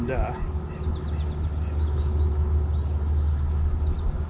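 Crickets chirping in a steady run of fast, evenly repeated pulses, over a steady low rumble.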